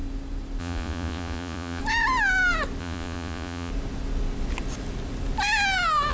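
Russian Blue cat meowing twice, about three seconds apart, each meow under a second long and falling in pitch at the end: a hungry cat asking for its dinner.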